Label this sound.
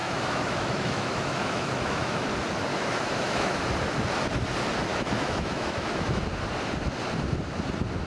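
ocean waves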